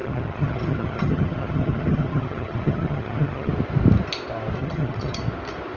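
Spanner and bolts clinking on a motorcycle's aluminium wheel hub as the hub bolts are worked. There are a few light clicks early on, then a cluster of sharper metal clinks from about four seconds in, over a low, uneven rumble.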